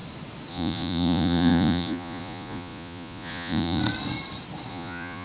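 A sleeping bulldog snoring: one long snore about half a second in and a shorter one around three and a half seconds in.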